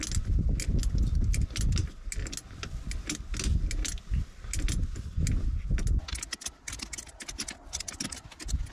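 Bursts of metallic clicking and clinking from a hand wrench being worked on the bolts at a Ford tractor's gear-shift linkage, in irregular clusters over a low rumble.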